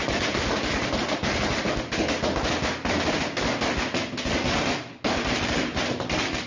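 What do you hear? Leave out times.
A 10,000-wala string of firecrackers going off: a dense, continuous rapid-fire crackle of small bangs.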